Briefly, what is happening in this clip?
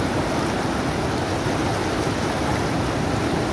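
Fast, muddy floodwater rushing steadily over rapids in a stream.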